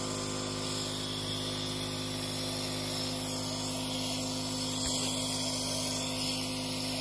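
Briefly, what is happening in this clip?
Nebulizer running: the air compressor hums steadily while air hisses through the nebulizer cup, misting liquid medicine for inhalation.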